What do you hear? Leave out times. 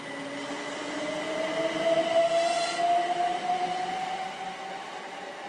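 A c2c Class 357 Electrostar electric multiple unit pulling away from the platform, its traction whine climbing slowly and steadily in pitch as it gathers speed.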